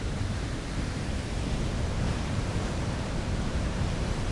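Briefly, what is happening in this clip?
Waterfall pouring into a shallow rocky pool close by: a steady, unbroken rush of falling water with a low rumble under it.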